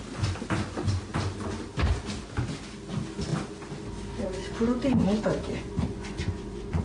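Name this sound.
footsteps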